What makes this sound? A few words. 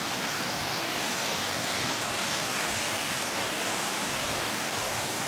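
stream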